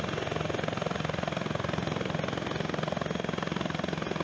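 AgustaWestland AW159 Wildcat helicopter in flight: a steady, fast pulsing chop of the rotor blades over a continuous engine hum.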